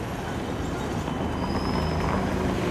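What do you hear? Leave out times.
Street traffic noise.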